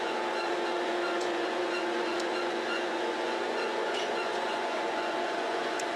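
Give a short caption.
Steady mechanical hum of a roadheader's hydraulics and motor running under load while a chain is pulled taut, with a few faint metallic ticks.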